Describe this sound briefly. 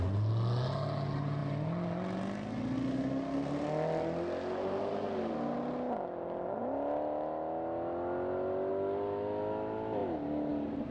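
Maserati GranTurismo MC Stradale's 4.7-litre V8 accelerating hard.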